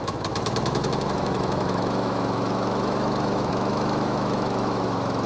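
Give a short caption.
Masport 18-inch rotary lawn mower engine running steadily just after catching on a new ignition coil, sounding a bit knocky, which the owner puts down to the mower's blades knocking about underneath rather than the engine.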